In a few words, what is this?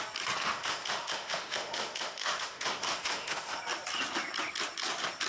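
robot dog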